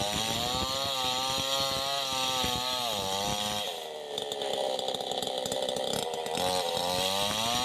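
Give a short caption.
Two-stroke chainsaw ripping a log lengthwise into planks.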